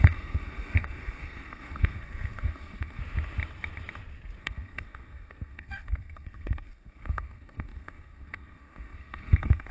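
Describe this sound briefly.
Mountain bike running down a rocky gravel trail, heard from a camera mounted on the bike: a continuous rumble of tyres on loose stones and wind on the microphone, broken by frequent sharp knocks and rattles as the bike hits bumps and rocks.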